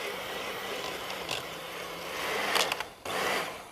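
Electric hand mixer running with its beaters in a stainless steel bowl, mixing a dough of egg and flour: a steady motor hum with a few light knocks, cutting off just before the end.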